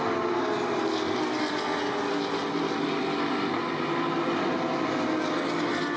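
A pack of GT3 race cars driving past and away, the engine notes of several cars overlapping at a steady loudness.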